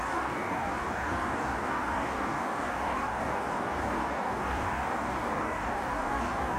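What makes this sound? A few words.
bird calls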